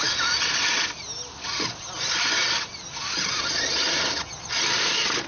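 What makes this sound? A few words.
RC crawler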